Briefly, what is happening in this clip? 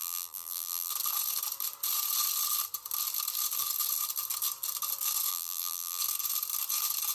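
Small AA-battery mini desk vacuum with a narrow nozzle running with a steady whine and hiss, rice grains rattling and clicking as they are sucked up. The motor noise drops away briefly several times.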